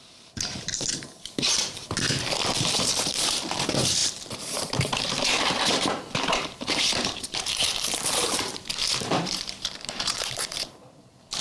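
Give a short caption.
Foil trading-card packs crinkling and rustling as they are handled and pulled out of the opened cardboard card box, with some tearing.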